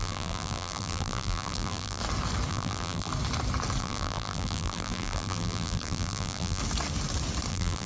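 Small open wood fire burning and crackling: a steady hiss with irregular sharp pops from the burning wood.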